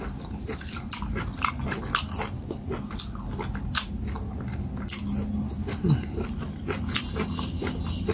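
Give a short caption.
A person chewing fufu with peanut and water leaf soup, with wet mouth sounds and many short sharp clicks and smacks.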